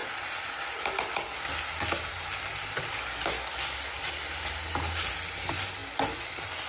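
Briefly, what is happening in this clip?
Wooden spoon stirring sliced carrots, onion and celery as they sizzle in a stainless steel pot.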